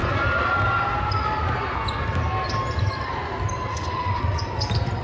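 Basketball bouncing again and again on a gym floor as it is dribbled, with short squeaks and clicks around it.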